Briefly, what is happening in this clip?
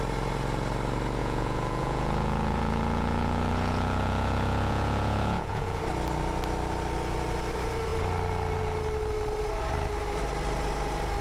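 Royal Enfield Interceptor 650's parallel-twin engine through AEW TE101 aftermarket exhausts, riding under acceleration.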